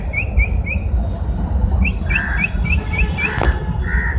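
A small bird repeats quick, short rising chirps, about five a second, in two runs, and crows caw a few times from about two seconds in. A single sharp click about three and a half seconds in is the loudest sound.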